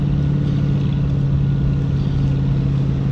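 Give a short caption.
Steady low droning hum over a rush of air, unchanging in pitch, heard from a parasail harness while being towed aloft.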